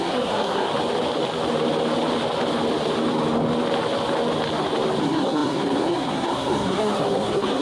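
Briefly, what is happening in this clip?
Personal watercraft (jet ski) engine running under way with a steady rush of water and wind.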